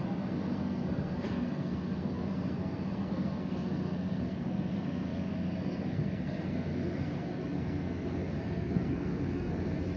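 Steady low drone of the MV Aemman's engine heard on deck while under way, a constant hum under a haze of wind and sea noise.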